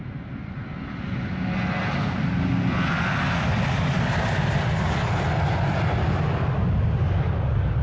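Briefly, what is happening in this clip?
A jet airliner passing.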